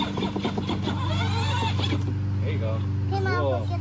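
A steady, even low motor hum, with young children's voices chattering over it in the first second and again near the end.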